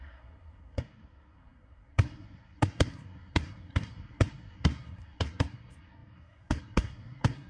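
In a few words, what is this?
fireworks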